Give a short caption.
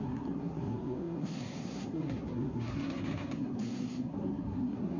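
Inside the cabin of a Transjakarta city bus, the engine runs with a steady low rumble whose pitch drifts slowly.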